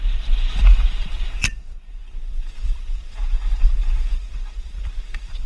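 Mountain bike ridden along a dry, leaf-strewn dirt trail: wind on the helmet-mounted microphone makes a low, uneven rumble over the rolling noise of the tyres and bike, with one sharp click a little under two seconds in.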